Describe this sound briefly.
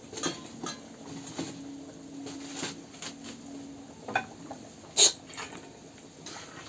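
A metal spatula clinking and scraping against a steel kadai as a simmering curry is stirred. The knocks are scattered and sharp.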